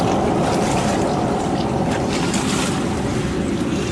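Steady wind rumble on the microphone over open water, with small waves lapping faintly against a canoe.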